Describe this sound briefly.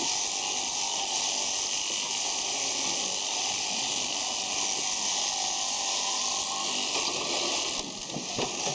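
Electric sheep-shearing handpieces running steadily with a high hissing buzz as they cut wool while crutching Merino sheep. A few sharp knocks and clanks from the crutching cradle and the sheep stand out now and then.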